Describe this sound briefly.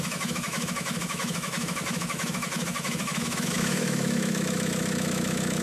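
Volkswagen 1.9 TDI pumpe-düse diesel (BRM) being started for the first time after a camshaft and timing belt replacement, with the fuel prime lost from the tandem pump.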